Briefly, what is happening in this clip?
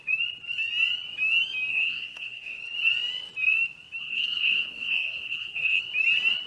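Spring peepers calling.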